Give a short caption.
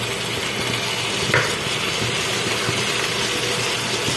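Chicken pieces frying in spiced oil in an aluminium pot, a steady sizzle.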